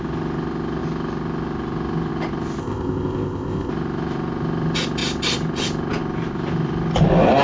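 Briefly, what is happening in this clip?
The Hercules ZXB gasoline engine of a military Hobart generator runs loud and fast.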